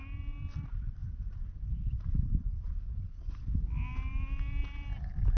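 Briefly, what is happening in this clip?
A lost young animal bleating for its mother: three wavering bleats.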